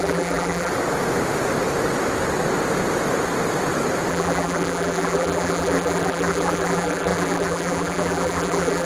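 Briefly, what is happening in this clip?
Fast mountain river rushing over rapids and boulders: a steady, unbroken wash of white water.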